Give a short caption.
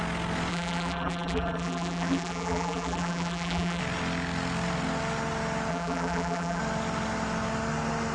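Carlton SP6016TRX stump grinder running steadily, its engine holding one even pitch while the cutter wheel grinds a stump.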